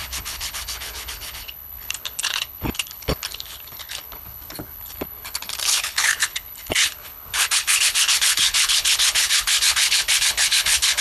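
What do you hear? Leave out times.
Hand sanding of a metal knife part: scattered scrapes and clicks.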